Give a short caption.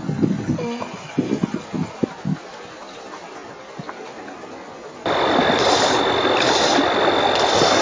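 Small splashes and trickling of shallow creek water as a trout is let go by hand.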